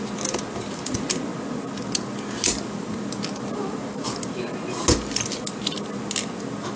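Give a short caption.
A fine knife blade cutting along the glued seam of a small plastic battery shell: scattered small scraping ticks.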